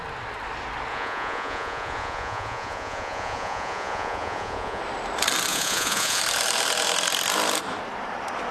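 Milwaukee cordless drill driver running for a couple of seconds, starting a little past the middle and stopping abruptly, as a screw is driven into the wooden framing. A steady low rumble underneath.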